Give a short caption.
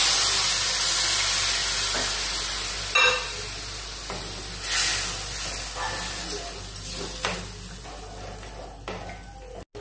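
A hot pan of frying masala sizzles loudly as liquid is poured in.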